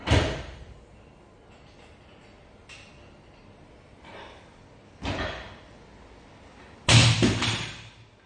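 Cast-iron adjustable dumbbell knocking and thudding heavily three times, the loudest near the end as it drops onto rubber gym flooring and bounces a few times. This is a drop-proof test of the dumbbell.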